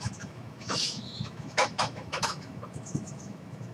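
A short sniff about a second in, then four quick clicks at a computer desk, faint.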